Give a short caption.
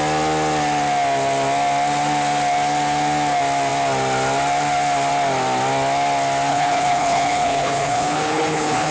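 Petrol chainsaw running at full throttle and cutting through logs on a steel saw bench.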